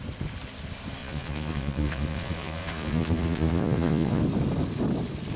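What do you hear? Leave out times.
Wind buffeting the microphone.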